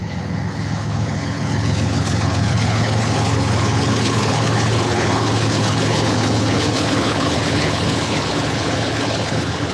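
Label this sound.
freight train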